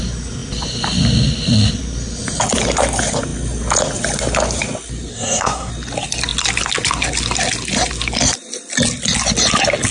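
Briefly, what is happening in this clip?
A dog crunching and chewing a baked dog biscuit.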